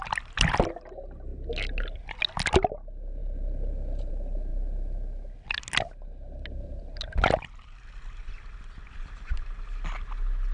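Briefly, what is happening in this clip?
Sea water sloshing and gurgling around a camera at the waterline of a boat's hull as it dips in and out of the surface, with many irregular sharp splashes.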